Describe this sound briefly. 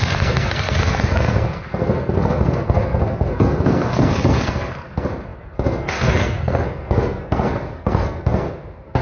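Close automatic gunfire from a Kalashnikov-type assault rifle.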